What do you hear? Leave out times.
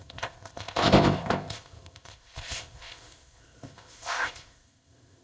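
Movement and handling noise as someone walks through a doorway.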